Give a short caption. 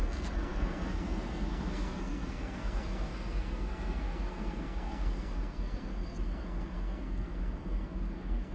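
Steady low rumble of heavy truck traffic heard from inside a car, as semi-trucks with trailers pull through an intersection.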